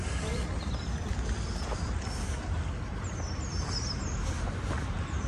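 Street ambience: a steady low hum of the town with birds chirping, a quick run of short falling chirps about halfway through, and faint scattered clicks.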